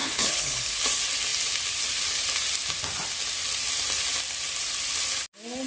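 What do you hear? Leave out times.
Pork pieces sizzling as they brown in a stainless-steel pot, stirred and scraped with a metal spoon, with frequent clinks and scrapes of metal on the pot.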